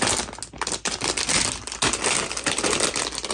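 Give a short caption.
Clear plastic bags holding plastic model-kit runners crinkling as they are handled and lifted out of the box, in irregular stretches with short pauses between.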